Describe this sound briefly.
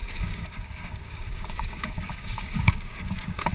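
Canyon Nerve AM full-suspension mountain bike ridden fast down a wet dirt trail: a steady low rumble of tyres and wind on the microphone, broken by sharp clacks and rattles from the bike jolting over bumps and roots.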